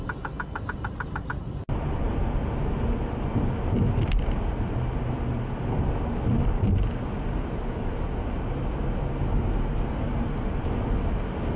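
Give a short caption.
Steady road and engine noise inside a car at highway speed, as picked up by a dashcam, with two sharp knocks and, later on, one loud bang.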